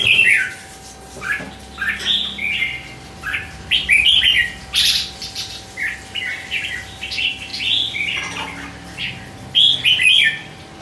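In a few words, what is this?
bulbul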